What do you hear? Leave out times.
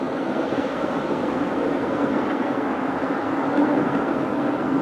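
Steady road and engine noise of a moving car heard from inside the cabin, with a low, even hum.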